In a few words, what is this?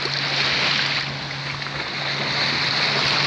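waves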